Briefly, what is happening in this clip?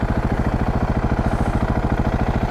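Husqvarna 701's big single-cylinder four-stroke engine idling steadily, heard close to its air intake. The firing pulses come evenly and stay at the same speed and level.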